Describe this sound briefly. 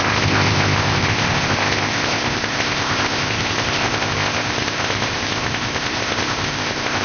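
Steady rain falling on bamboo and other leafy foliage, with a few louder single drops standing out.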